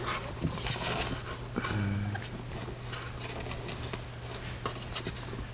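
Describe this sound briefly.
Baby raccoons scrambling in a wire cage: a run of clicks and rattles as claws grip the wire mesh, with rustling of the bedding.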